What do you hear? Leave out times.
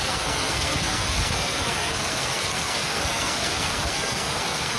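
Steady rush of a rocky mountain stream flowing.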